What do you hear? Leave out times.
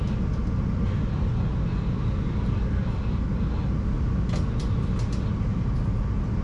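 CTA Yellow Line rapid-transit train running along the track, heard from inside the car: a steady low rumble with a faint tone above it and a few scattered sharp clicks.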